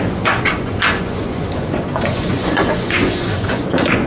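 A scatter of light, irregular clicks and taps, about nine in all, over a quiet steady background.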